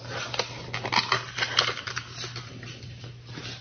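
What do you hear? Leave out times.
Small plastic containers clacking and tapping against a glass baking dish as sequins and glitter are shaken out onto slime: irregular sharp clicks and knocks, over a low steady hum.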